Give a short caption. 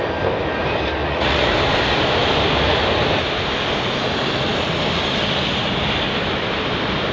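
Autorack freight cars rolling past at speed: steel wheels rumbling and clicking over the rail joints, with faint thin wheel squeal.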